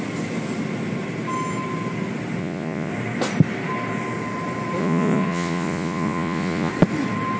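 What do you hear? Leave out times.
Automatic car wash machinery running.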